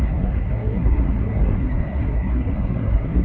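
Steady low rumble of a Shinkansen bullet train running, heard inside the passenger car, with a faint steady high tone over it.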